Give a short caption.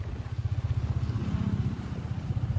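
Motorcycles riding along.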